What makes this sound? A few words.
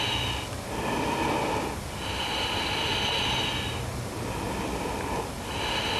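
breathing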